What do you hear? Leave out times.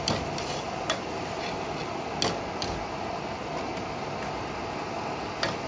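Metal ladle scraping and clinking against a steel wok while stirring, about seven sharp clinks spread through, over the steady rush of a gas wok burner.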